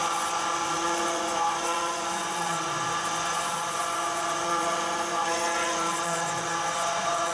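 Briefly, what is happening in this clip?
CNC router spindle and bit cutting wet stone, running steadily at high speed with a high whine.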